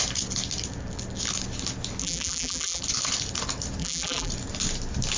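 Plastic Kit Kat wrapper crinkling and crackling as it is torn open by hand, in irregular spells.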